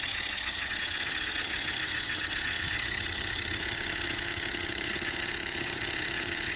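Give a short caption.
Glass-syringe free-piston Stirling engine running steadily, its rubber-band-sprung power piston oscillating with a steady low hum and rapid fine chatter, while the flame burner under the hot end gives a steady high-pitched note.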